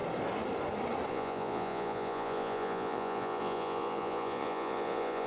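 Radio-controlled scale model's electric motor and gearbox running, with a high whine that rises in pitch over the first second or so over a steady mechanical noise.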